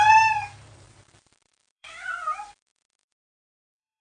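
A cat meowing twice: a longer call that rises then falls in pitch, then a shorter, wavering meow about two seconds in.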